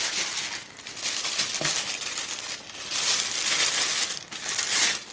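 Clear plastic packaging bag crinkling as it is handled and lifted out of a cardboard box, in several spells of rustling with short pauses between.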